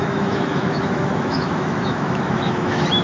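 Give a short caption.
Steady outdoor background hum of traffic.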